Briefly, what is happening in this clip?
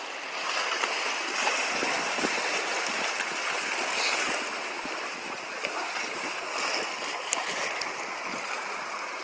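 Steady wash of small waves against shoreline rocks, with wind, and a few faint short clicks.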